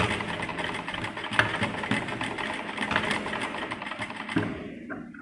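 Industrial lockstitch sewing machine stitching, a fast even run of needle strokes that stops about four seconds in, followed by a sharp click near the end.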